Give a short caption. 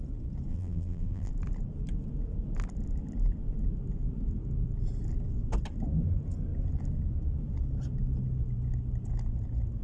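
Car cabin noise while driving: a steady low rumble of engine and tyres on asphalt.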